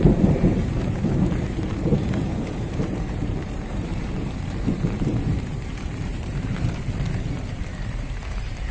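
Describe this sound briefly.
Rain falling.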